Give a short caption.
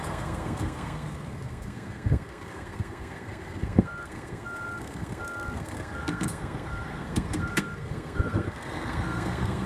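A heavy truck's diesel engine running.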